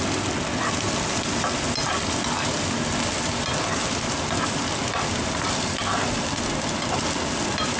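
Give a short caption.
Bitter melon and egg sizzling steadily in a frying pan while a metal spoon stirs them, with irregular clinks and scrapes of the spoon against the pan.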